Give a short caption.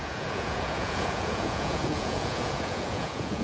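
Sea surf breaking and washing up the shore.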